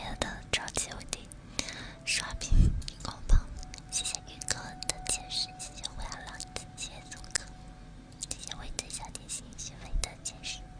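A woman whispering very close to the microphone, with wet mouth clicks and breathy sounds throughout. Two strong puffs of breath hit the microphone about two and a half and three and a half seconds in.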